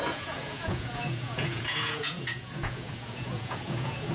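Wrapped asparagus skewers sizzling on a hot teppanyaki griddle, with several sharp clicks and knocks of skewers and utensils against the metal plate about one to three seconds in.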